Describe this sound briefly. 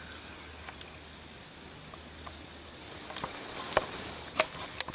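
A faint steady hiss.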